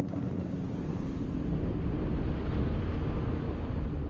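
Jet boat running at speed on a river: a steady engine drone under the rush of water and wind, easing off a little near the end.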